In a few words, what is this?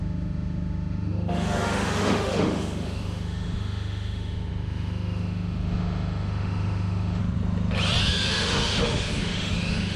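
power drill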